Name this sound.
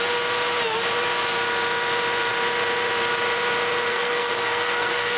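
belt sander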